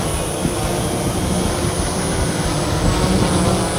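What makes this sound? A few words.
drone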